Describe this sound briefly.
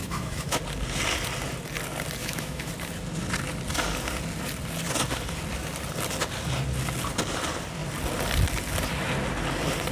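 Hands crumbling dry handmade sand balls into a tub of wet sand-water: continual gritty crunching and crackling as the clumps break, with crumbs and powder dropping onto the water.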